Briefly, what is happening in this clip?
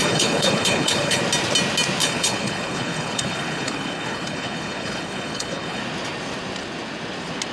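Freight train cars, mostly LPG tank cars, rolling past close by: a loud, steady rumble of steel wheels on rail with sharp clicks over the rail joints.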